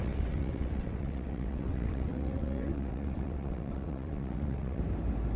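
Car engine and road noise heard from inside the cabin while driving, a steady low rumble, with a few light clicks near the end.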